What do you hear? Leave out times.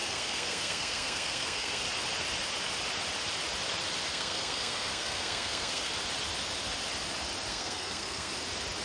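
Creek water rushing over rock ledges and down a tiered waterfall.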